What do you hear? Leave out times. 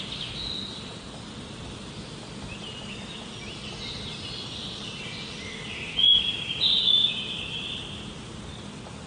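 Birds chirping and calling over a steady, high-pitched insect drone.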